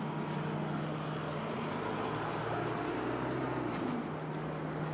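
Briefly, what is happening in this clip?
Road traffic.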